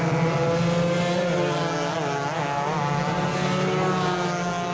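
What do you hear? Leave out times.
A pack of 120cc two-stroke underbone racing motorcycles revving hard around the circuit, several engine notes rising and falling over one another as riders accelerate, shift and brake for corners.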